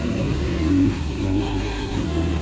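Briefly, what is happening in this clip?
A 250 cc enduro dirt bike's engine runs under load on a trail climb, close to the rider, its revs rising and falling with the throttle.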